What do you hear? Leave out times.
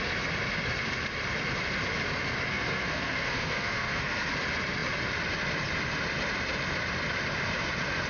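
Combine harvesters cutting rapeseed, their engines and threshing machinery running steadily with a constant high whine over a low rumble.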